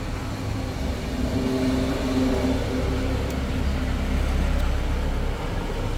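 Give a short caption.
A motor vehicle's engine running.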